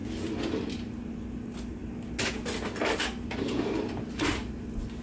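A few sharp knocks and clicks from handling in the kitchen, the loudest about four and a half seconds in, over a steady low hum.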